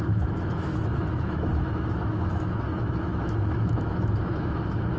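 Steady low rumble of a car driving at highway speed, heard from inside the cabin: tyre and road noise with the engine running underneath, even throughout.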